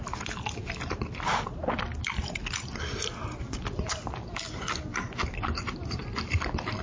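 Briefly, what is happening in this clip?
Close-miked mukbang eating.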